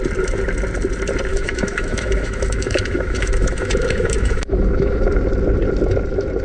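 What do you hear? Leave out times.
Underwater sound through a waterproof camera housing.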